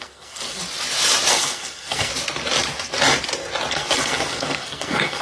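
Plastic packaging crinkling and rustling, with scattered light clicks and knocks of dishes and utensils being handled at a table.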